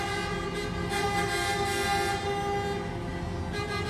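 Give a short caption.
Many coach horns honking together, sounded in protest: overlapping steady tones at several pitches held throughout, over the rumble of road traffic.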